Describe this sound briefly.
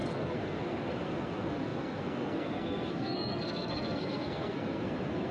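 Steady rushing wash of ocean surf and wind, with a diesel freight train, a single EMD GP9 locomotive hauling four empty tank cars, rolling slowly away over a trestle and heard only faintly.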